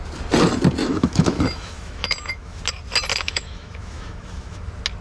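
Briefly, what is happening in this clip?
Tools handled and shifted about: scattered knocks, clatters and light metallic clinks as an angle grinder is picked up and its disc is taken off.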